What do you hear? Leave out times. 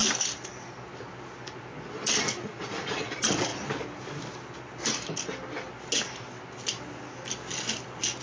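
Small plastic toy car and figure handled on a tabletop: irregular clicks, taps and light scraping.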